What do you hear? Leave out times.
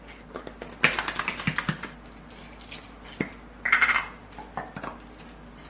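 Hard-boiled eggshells cracking and crackling as they are peeled, mixed with rattling from a handheld egg-peeler cup being shaken with an egg and water inside.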